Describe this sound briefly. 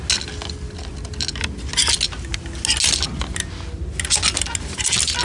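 Clothes hangers clinking and clattering on a store rack as shirts are pushed along, mixed with handling noise from the phone. Scattered light clicks.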